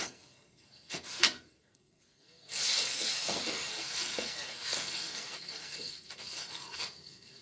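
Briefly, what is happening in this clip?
Stainless steel scrubber pad, pushed with a spatula, scraping and scrubbing the inside of a new steel wok through water.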